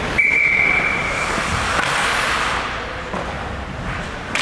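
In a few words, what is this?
whistle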